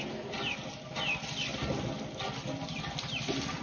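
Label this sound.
birds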